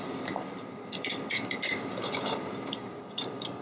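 Scissors cutting patterned paper: faint, irregular snips as the blades close in short strokes around a small cut-out shape.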